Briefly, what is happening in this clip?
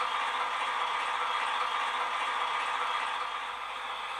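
Sound decoder in a Roco model of the ČSD class 751 'Bardotka' diesel locomotive, playing the diesel engine's idling sound through its small loudspeaker.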